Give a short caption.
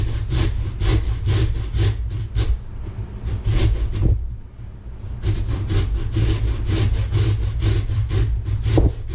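Peeled potatoes being grated on a flat handheld metal grater propped in a steel bowl.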